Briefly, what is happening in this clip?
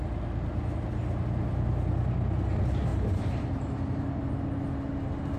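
New Flyer XD40 Xcelsior city bus running: a steady low engine drone that swells and eases as the bus speeds up and slows, with a few sharp clicks or knocks.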